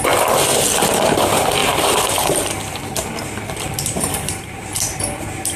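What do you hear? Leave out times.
Slate pencils rattling and clinking against one another in bursts as a hand stirs and scoops through a box of them.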